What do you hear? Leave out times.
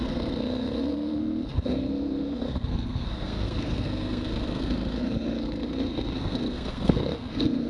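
Dirt bike engine running close to the microphone, revving up and falling back over and over as it is ridden along a rough trail, with rattles and sharp knocks from the bike over bumps.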